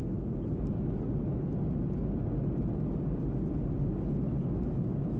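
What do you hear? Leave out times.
Steady cabin noise of an airliner in flight, engine and rushing air heard from inside the cabin as an even, low roar.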